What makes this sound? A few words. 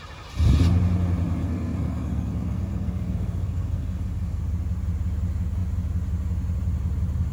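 car engine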